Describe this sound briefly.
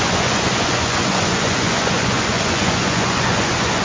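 Waterfall pouring down onto rocks close to the microphone: a steady, even rush of falling water.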